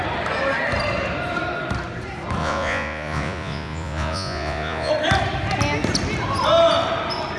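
A basketball bouncing repeatedly on a gym floor during play, with sneakers squeaking near the end and players' and spectators' voices in the gym.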